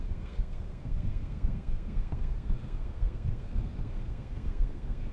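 Footsteps of a hiker walking with trekking poles down a leaf-strewn dirt trail, heard as irregular low thumps and rumble from the body-worn camera moving with each stride.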